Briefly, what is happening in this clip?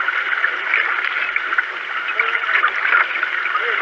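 Kayak paddle strokes dipping and splashing beside a racing kayak, with water washing along the hull. The sound is faint and steady, broken by a few short sharp splashes.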